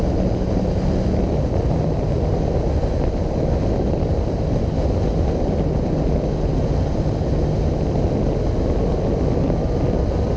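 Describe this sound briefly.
A vehicle under way, heard as a steady low engine drone under loud wind rumble on the microphone.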